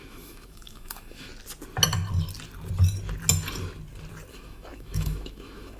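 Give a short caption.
A person chewing a mouthful of food close to the microphone.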